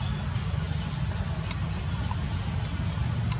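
Steady low outdoor rumble, with one brief high chirp about one and a half seconds in.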